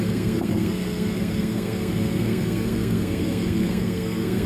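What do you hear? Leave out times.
Quadcopter's electric motors and propellers running in flight, a steady buzzing drone as heard from the camera mounted on the copter.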